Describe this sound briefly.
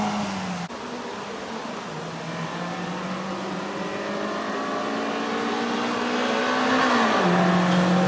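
Peugeot 106 1.4 XSi rally car's four-cylinder petrol engine revving hard under acceleration uphill.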